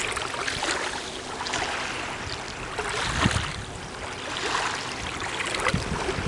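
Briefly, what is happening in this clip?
Small waves lapping and washing onto a sandy beach at a calm sea.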